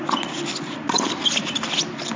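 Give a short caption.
Tennis rally on a hard court.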